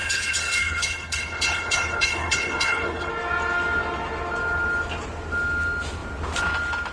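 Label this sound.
crossing bell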